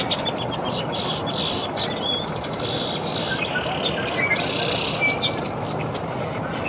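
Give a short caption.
Small songbirds chirping and trilling again and again in high, quick runs, over a steady background rush.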